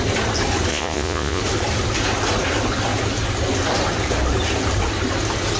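Steady trickle of running water, with a few faint light clicks.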